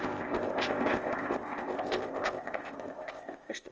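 Lazy Susan turntable spun by hand under a paint-pour canvas: its bearing gives a rolling rumble with small clicks that dies away as the spin slows.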